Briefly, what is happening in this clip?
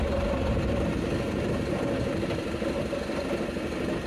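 Rear-mounted diesel engine of a Volvo B5TL Euro 6 double-decker bus idling, with the strange knocking sound from the engine that is in question, cause unknown.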